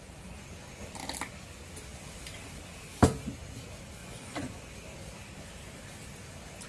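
Light clicks and taps of a spoon and wooden cup being handled on a wooden table, with one sharp knock a little over three seconds in.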